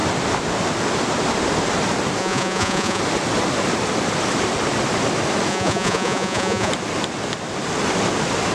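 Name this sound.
stream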